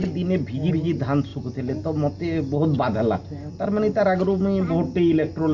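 A man speaking into a handheld microphone, answering an interviewer's questions.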